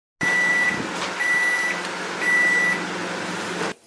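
LG microwave oven running with a steady fan hum, over which it gives three short high beeps about a second apart as its countdown timer runs out, signalling the end of the cake's baking cycle.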